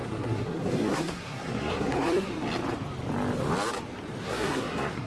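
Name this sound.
dirt bike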